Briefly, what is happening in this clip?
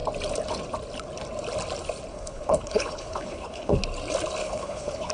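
Water lapping and trickling against a kayak's hull as it is paddled.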